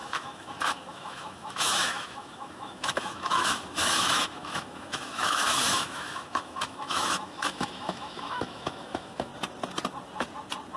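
Hands raking and scooping through dry crumbled cement grit in a plastic tub: gritty rustling swishes, the loudest in the first half, with many small crackles of grains.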